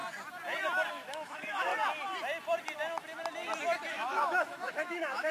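Several rugby players' voices calling and shouting across the pitch during play, overlapping one another, with a few sharp knocks among them.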